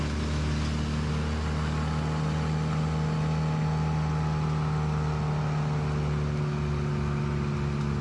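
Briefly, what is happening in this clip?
Bandit wood chipper running hard at full throttle, a loud steady engine drone.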